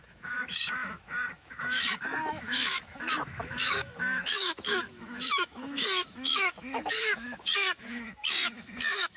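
Ducks quacking loudly and over and over, about two calls a second.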